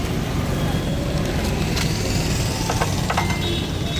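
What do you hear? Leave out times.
Street traffic: a steady low rumble of passing vehicles with several short horn toots.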